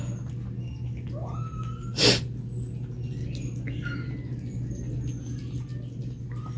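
Newborn miniature pinscher puppies giving faint, high squeaks and short whines. One short, loud burst of noise comes about two seconds in, over a low steady hum.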